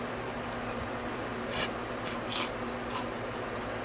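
Two crisp crunches of biting into a celery stick dipped in ranch, a little under a second apart, with chewing, over a low steady hum.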